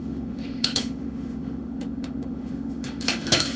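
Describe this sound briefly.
Lemon being zested on a long rasp-style zester.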